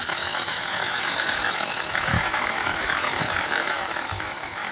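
Toy RC car's small electric motor and plastic gears whirring steadily as it drives, a high-pitched mechanical whine.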